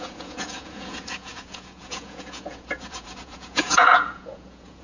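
A shop rag rubbing over a hydraulic quick-coupler in gloved hands, with faint scattered small clicks. About four seconds in comes a brief, louder metallic clatter as the coupler is handled.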